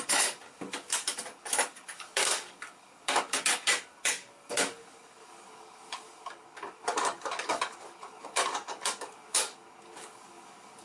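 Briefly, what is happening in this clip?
Mechanical piano-key transport buttons on a 1971 Canon Repeat-Corder L cassette recorder being pressed and released again and again, giving sharp clicks and clunks in irregular clusters.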